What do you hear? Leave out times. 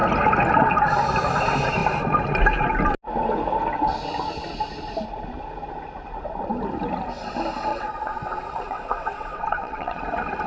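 Scuba diver breathing through a regulator underwater.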